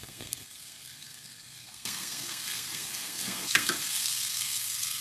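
Walleye fillets coated in egg and cornstarch sizzling in hot oil in a frying pan. The sizzle is faint at first and gets louder about two seconds in, with a single sharp click a little before the four-second mark.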